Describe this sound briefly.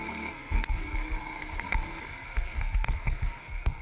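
Honda CRF450X dirt bike's single-cylinder four-stroke engine running under way on a rough trail, its pitch rising and falling with the throttle. Wind buffets the microphone, and frequent short knocks come from the bike jolting over rocks and ruts.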